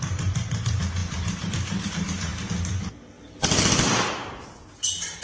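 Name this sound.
rifle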